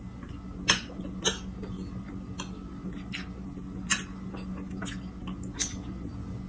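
Metal spoon and fork clicking against a plate as rice and fish are scooped up: a few sharp, separate clinks spread through the quiet, over a faint steady hum.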